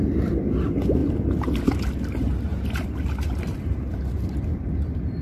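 Water sloshing and lightly splashing at the surface as a hooked crucian carp is drawn in close to the bank.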